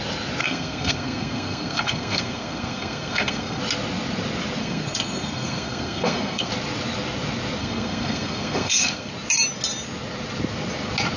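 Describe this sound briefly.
Scattered metallic clicks and clinks of a combination wrench and caliper hardware being handled on a car's front disc brake, over a steady low background hum.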